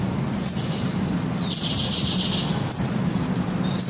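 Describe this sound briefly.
Birds chirping.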